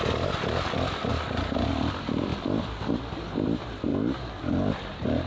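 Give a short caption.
Dirt bike engines revved in quick repeated blips.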